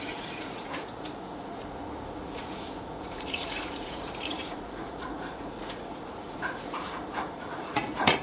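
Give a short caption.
Kofte and potato curry cooking in a pan: a steady hiss with scattered clicks and knocks.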